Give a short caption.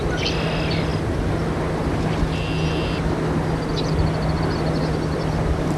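Steady low rumble with a constant low hum underneath.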